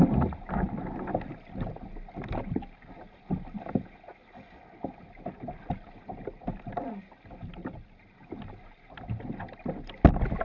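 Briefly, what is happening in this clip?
Underwater sound of a capsized sea kayak, heard through a deck-mounted camera housing: muffled water sloshing and irregular knocks as the paddler thrashes and swims out of the boat.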